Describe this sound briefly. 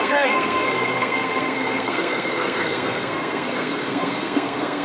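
Hitachi Class 802 bi-mode train running slowly alongside the platform as it arrives, with steady whining tones over the rumble of the coaches.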